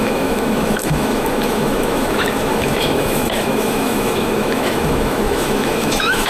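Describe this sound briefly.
Young kittens shuffling in a cardboard box over a steady room hum.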